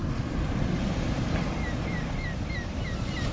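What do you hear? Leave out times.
Wind rumbling on the microphone.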